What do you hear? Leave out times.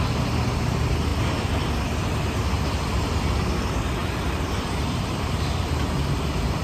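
Steady low rumble of road traffic, with an even hiss above it and no distinct events.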